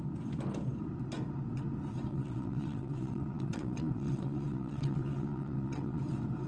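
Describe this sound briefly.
The notched metal scraper of a BBQ-Aid grill brush rasping back and forth along grill grates, with scattered clicks as the notches catch on the bars. A steady low rumble runs underneath.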